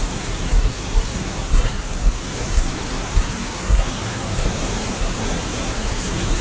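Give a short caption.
Steady rush of a brook's waterfall.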